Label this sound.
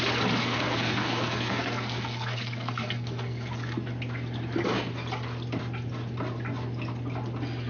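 kitchen sink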